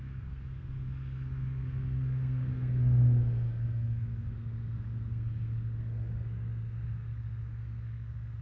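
Low, steady engine hum that swells to its loudest about three and a half seconds in and then drops slightly in pitch, as of a motor passing the microphone.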